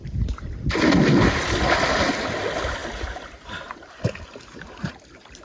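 Lake water splashing at a rocky shore, with a sudden loud rush of splashing about half a second in that fades away over the next two seconds.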